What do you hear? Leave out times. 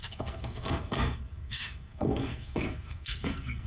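Scattered light clicks, taps and rustles of diamond stones and their holder being handled on a KME guided knife sharpener while changing from the 300-grit to the 600-grit stone.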